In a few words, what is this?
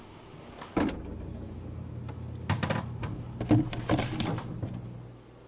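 household handling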